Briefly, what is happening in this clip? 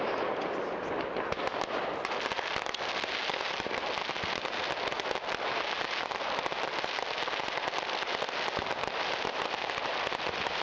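Aerial fireworks display: a dense, unbroken stream of bangs and crackles, many shells bursting in quick succession with no pauses.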